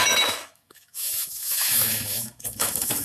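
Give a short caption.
Polystyrene foam packing and cardboard being handled and pulled apart to free a microwave's glass turntable tray, in irregular bursts of scraping and rubbing.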